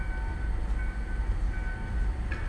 from/behind window, Mladinska, Maribor, Slovenia - pumpkin soup, wood cuter